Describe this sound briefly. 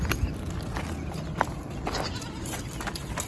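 A herd of goats on the move, bleating now and then, with scattered short clicks of hooves on stony ground.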